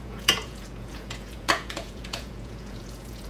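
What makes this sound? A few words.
spoon and pan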